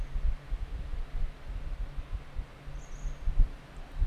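Microphone noise: irregular soft low thumps and rumble over a steady low hum and faint hiss, with the strongest bump about three and a half seconds in.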